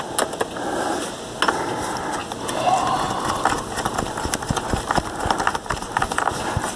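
Scattered light clicks and taps as the memory cover is fitted back onto the underside of a Dell Latitude D630 laptop and its captive screw is tightened with a screwdriver.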